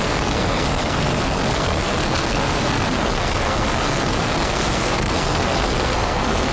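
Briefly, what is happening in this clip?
Wind rushing over the microphone of a camera on an electric bike ridden at speed: a loud, steady roar with no motor note heard over it.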